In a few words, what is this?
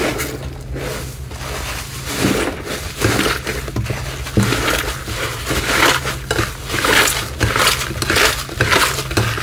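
slime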